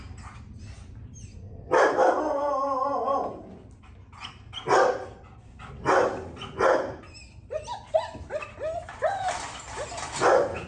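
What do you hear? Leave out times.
Dog barking in a kennel.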